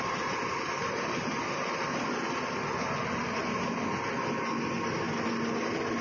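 Snack-production machinery running steadily: a continuous mechanical din with a constant low hum and a higher steady whine.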